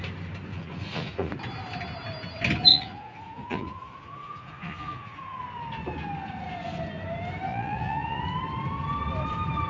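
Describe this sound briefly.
Fire engine siren wailing.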